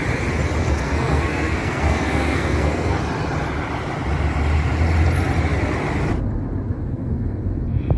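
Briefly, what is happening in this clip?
Car travelling on the road, heard from inside: a steady low engine and road rumble.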